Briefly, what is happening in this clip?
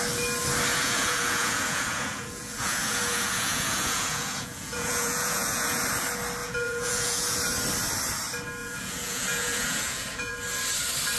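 Frisco 1630, a 2-10-0 Decapod steam locomotive, hissing steam loudly and steadily.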